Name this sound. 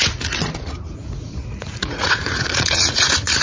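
wrapper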